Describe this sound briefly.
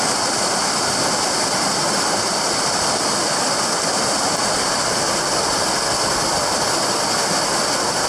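Rushing water of a small mountain stream pouring over a cascade between boulders, a steady splashing rush.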